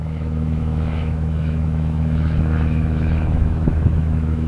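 A blimp's engines droning overhead: a steady, even, low hum that swells in over the first second.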